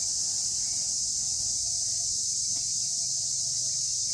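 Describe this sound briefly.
Steady high-pitched insect chorus shrilling without a break.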